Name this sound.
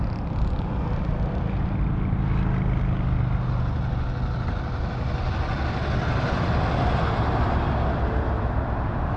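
semi truck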